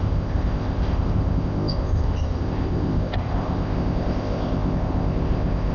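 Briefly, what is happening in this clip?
Steady rumble of an electric scooter rolling over a brick sidewalk, picked up by a camera on its handlebars.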